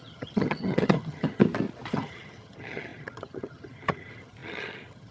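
Footsteps on dry pine straw and the knocks and rustles of a folding chair and bucket being carried and handled, with a cluster of knocks and thuds about a second in and a single sharp knock about four seconds in.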